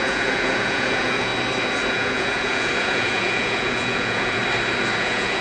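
Singapore MRT subway train running through a tunnel, heard from inside the car: a steady rushing noise with a thin, steady high whine.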